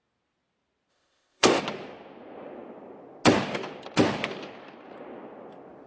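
Three rifle shots from an AR-style rifle fitted with an Atlas muzzle brake, each trailing off in a long rolling echo. The first comes about one and a half seconds in, and the last two follow less than a second apart.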